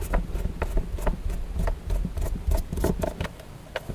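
Screwdriver unscrewing small screws from a plastic appliance housing, with the case being handled: faint, irregular clicks and scrapes, one slightly louder click at the start.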